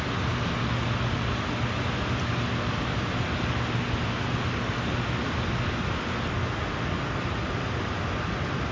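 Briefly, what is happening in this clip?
Steady low electrical-sounding hum on two notes over an even rushing noise, the drone of a riverside brick powerhouse's machinery and water.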